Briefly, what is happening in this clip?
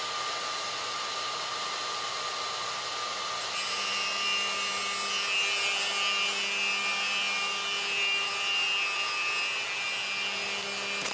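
Omni 2675 CNC router spindle running and milling aluminium alloy sheet: a steady high whine over continuous cutting noise.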